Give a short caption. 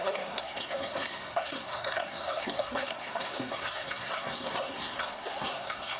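Many people banging pots and pans with utensils in a casserole protest: a dense, continuous metallic clanging.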